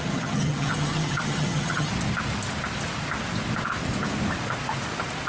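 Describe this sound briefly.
Heavy rain falling on a waterlogged lawn and flooded walkway: drops pattering over a low rumble.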